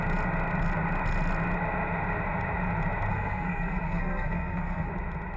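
Steady low rumble of a car's engine and road noise heard from inside the cabin, easing off slightly toward the end.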